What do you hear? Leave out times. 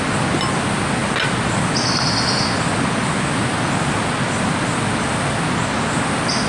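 Forest ambience.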